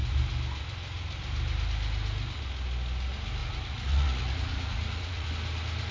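Reliant Scimitar GTE's V6 engine running at low revs as the car is driven slowly into a workshop bay, a low steady rumble with a brief louder surge about four seconds in.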